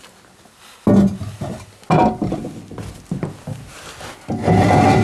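A ceramic toilet set down on a tiled floor: two sharp knocks about a second apart, a few lighter ones, then a sustained scraping rub as the pan is slid back toward the wall.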